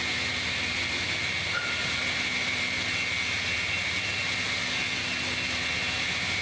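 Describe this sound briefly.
Multi-blade rip saw running steadily after start-up, its motors and circular blades giving a steady high whine over a low hum.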